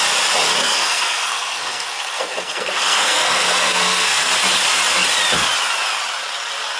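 Reciprocating saw cutting into a sheetrock wall. It runs in two spells, the first ending about a second in and the second from about two and a half seconds in until just past the middle, the motor's whine winding down at the end of each.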